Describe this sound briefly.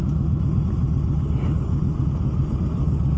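Motorcycle engines running at low speed.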